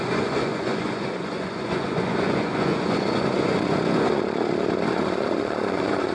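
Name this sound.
aircraft engine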